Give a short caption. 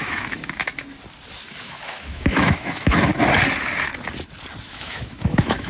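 Hay and straw rustling as it is handled and walked on, broken by a few sharp knocks against wood.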